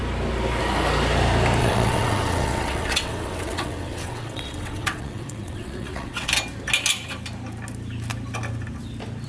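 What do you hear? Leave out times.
Steel roller drive chain clinking and rattling in clusters of sharp metallic clicks as it is handled and fitted onto the rear sprocket.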